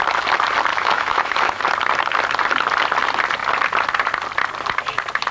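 Crowd applauding: a dense patter of many hands clapping that thins slightly near the end.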